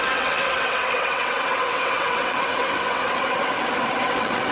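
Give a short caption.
Freight train led by two GE Dash-9 diesel locomotives passing close by, engines running with a steady whine of several tones.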